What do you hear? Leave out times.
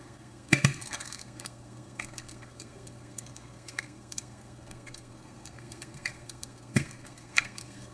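Wooden rolling pin working thin dough pieces on a floured board.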